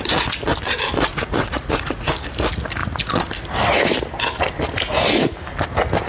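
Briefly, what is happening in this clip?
Close-up eating sounds: noodles slurped into the mouth in several long sucking pulls, with wet chewing, lip smacks and many small mouth clicks between them.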